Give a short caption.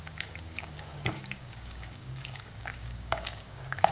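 A metal spoon stirring egg-coated marinated chicken strips in a plastic tub: faint wet squelching with scattered sharp clicks of the spoon against the tub.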